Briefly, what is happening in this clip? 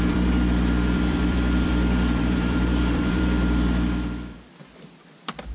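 Kubota B2601 compact tractor's three-cylinder diesel engine running steadily at constant speed while driving.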